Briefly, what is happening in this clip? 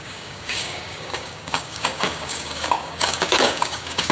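Scattered light clicks and knocks as kitchen containers and a spoon are handled.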